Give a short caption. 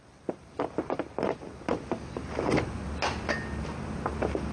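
Hockey stick striking a puck off a plastic shooting pad.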